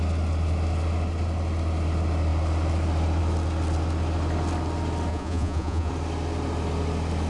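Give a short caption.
Large tractor's diesel engine running steadily under load while pulling a multi-furrow plough through the soil, a deep constant drone.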